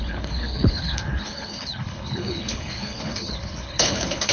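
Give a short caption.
Pigeons in a loft flapping their wings and cooing, with faint high chirps repeating throughout.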